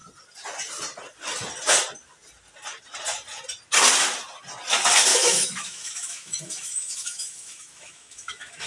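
Scrap iron being stacked in a truck's cargo bay: pieces of metal clanking, clinking and scraping against each other at irregular intervals, with the loudest clatter about three and a half seconds in and again a second later.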